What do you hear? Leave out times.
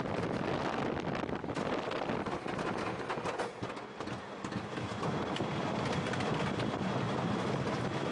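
Colossus wooden roller coaster train running fast over its wooden track: a loud, continuous rattle and clatter of wheels on timber.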